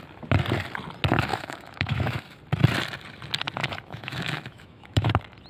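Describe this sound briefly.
Small rock hammer digging into stony, gravelly ground: a fast, irregular series of sharp knocks and gritty scrapes as stones are struck and pried loose.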